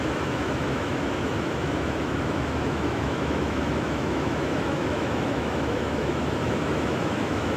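Heavy rain falling steadily onto the railway tracks and platform: a dense, even downpour hiss.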